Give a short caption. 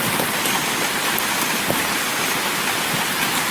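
Steady rain falling, an even hiss with a few sharper ticks of single drops.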